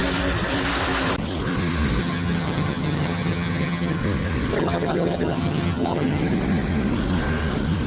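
Gas-engine pressure washer running, its spray hissing hard against a truck's camper shell. About one and a half seconds in, the sound cuts to a steady low rumble with wind on the microphone and light rubbing of a wash mitt on the shell.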